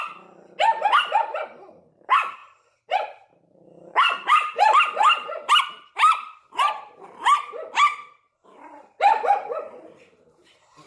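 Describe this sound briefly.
Small dogs, a Yorkshire Terrier and a Lhasa Apso, barking in rapid volleys of sharp, high barks with short pauses between them, and a low growl between volleys now and then.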